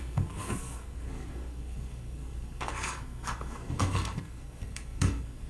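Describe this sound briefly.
Plastic LEGO bricks being handled and pressed together on a table: irregular sharp clicks and clacks, a dozen or so, with brief scuffs of handling between them.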